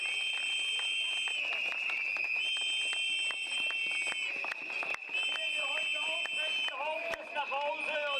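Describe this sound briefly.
Several plastic whistles blown steadily by protesters, a shrill piercing tone on slightly different pitches that overlap almost without a break. Hand clapping and shouting voices run underneath.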